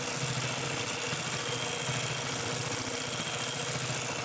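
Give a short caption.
Consew P2339RB double-needle walking-foot industrial sewing machine stitching through a thick multi-layer seam.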